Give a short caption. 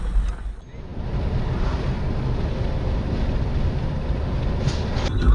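Car driving, heard from inside the cabin: a steady low rumble of engine, tyres and wind.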